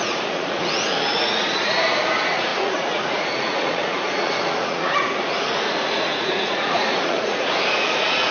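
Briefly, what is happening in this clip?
KUKA industrial robot arm's servo drives whining.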